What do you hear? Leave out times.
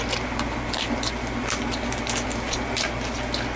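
Small plastic packaging being worked open by hand: faint crinkling and scattered clicks.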